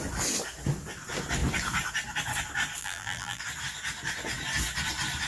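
A dog panting quickly and steadily.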